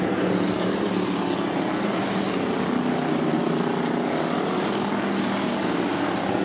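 A pack of hobby stock race cars running at speed, several engines blending into a loud, steady drone.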